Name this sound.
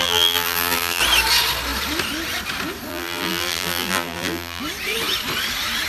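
RC car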